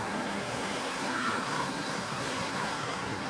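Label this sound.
traffic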